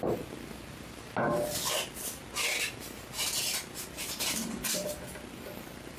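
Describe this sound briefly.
Handling noise of a 3D resin-printer vat wrapped in heating tape being knocked and turned on a tabletop: a few sharp knocks.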